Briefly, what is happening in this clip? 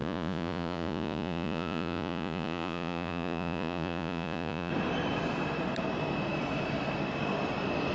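R142 subway train rolling into the station through the tunnel, a steady rumble of wheels on rail.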